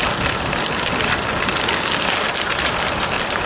bij Bea
fietsend door het Haagse Bos